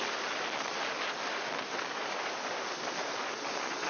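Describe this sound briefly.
Jet fighter at full power launching off an aircraft carrier's steam catapult.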